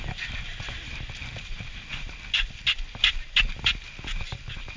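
Footsteps of people walking on a paved path, with a low rumble from the camera jostling as it is carried. A quick run of crisp ticks, about three a second, comes a little past halfway.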